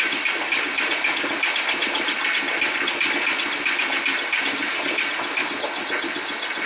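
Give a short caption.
2002 Ford Taurus 3.0-litre V6 running.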